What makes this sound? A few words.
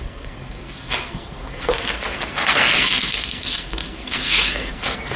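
paper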